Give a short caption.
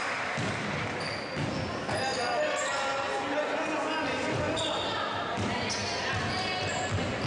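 A basketball bouncing on a hardwood court during live play in an echoing gym, with scattered short knocks and voices in the hall.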